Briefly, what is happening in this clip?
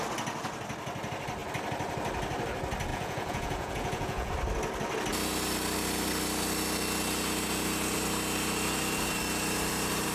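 Small gasoline engine of a Harbor Freight band sawmill running steadily under load as the band blade cuts through a black walnut log.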